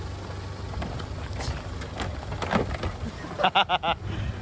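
Scattered sharp clicks and knocks from hand work on a car, over a steady low hum. About three and a half seconds in comes a quick run of four short pitched pulses.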